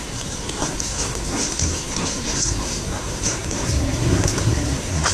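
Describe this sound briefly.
Young puppy licking its lips: faint, scattered wet smacking clicks.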